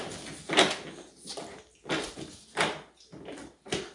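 A baby handling plastic gear toys on a plastic playpen activity panel: several sharp plastic knocks and clacks, roughly a second apart.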